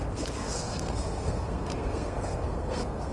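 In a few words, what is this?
camera handling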